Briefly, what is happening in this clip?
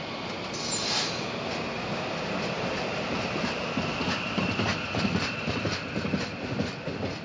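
SEPTA Silverliner V electric commuter train pulling out.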